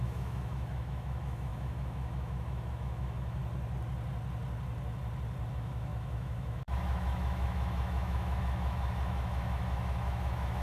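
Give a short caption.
KiHa 120 diesel railcar's engine idling steadily: a low, even throb.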